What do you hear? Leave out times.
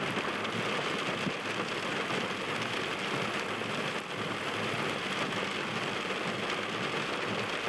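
Heavy rain pouring steadily in a thunderstorm, a dense even hiss.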